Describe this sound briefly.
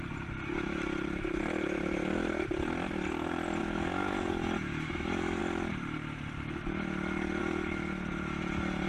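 Honda CRF250 single-cylinder four-stroke dirt bike engine running under way on a trail.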